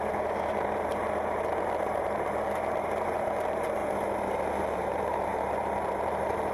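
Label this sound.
tractor engine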